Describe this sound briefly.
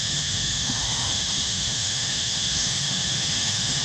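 Steady outdoor ambience in the trees: an even, high insect drone with a low rumble beneath it, and a few faint short chirps here and there.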